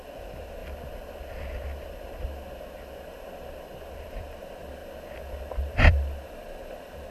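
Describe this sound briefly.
Muffled river water heard through a submerged camera's waterproof housing: a steady low rumble and hiss, with a few sharp knocks.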